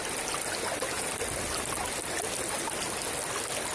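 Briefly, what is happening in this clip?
River water flowing: a steady rush with scattered small splashes throughout.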